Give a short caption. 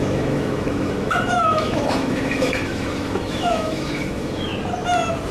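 A metal spoon clinks and scrapes in a tin of powdered milk formula.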